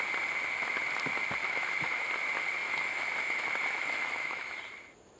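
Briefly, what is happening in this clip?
Steady rainforest insect chorus.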